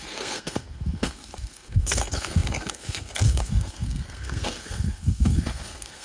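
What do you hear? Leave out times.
Irregular footsteps and rustling as a hiker pushes down through conifer branches, brush and snow, with uneven knocks and crunches from boots and brushing twigs.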